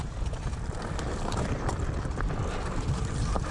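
Wind buffeting a chest-mounted action camera's microphone while a hardtail mountain bike rolls down a dirt trail, with steady tyre rumble and a scattering of sharp clicks and knocks.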